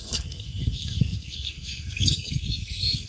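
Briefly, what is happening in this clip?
Shallow water splashing and sloshing, with a few sharp knocks, as hands work a plastic bottle trap in it. Birds chirp faintly in the background.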